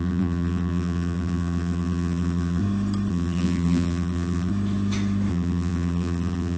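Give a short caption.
Electric motor of a hand-guided embroidery machine humming steadily.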